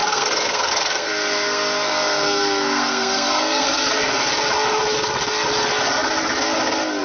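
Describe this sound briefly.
Holden VY SS Commodore's V8 revving hard in a burnout.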